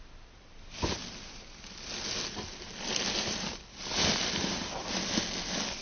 Sound effects > Human sounds and actions
Walking on Grass 2
recorded on a Zoom H2n
Walking, feet, grass